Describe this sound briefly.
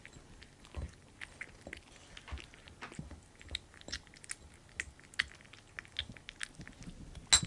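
Kittens eating from food bowls: faint, irregular chewing and biting clicks.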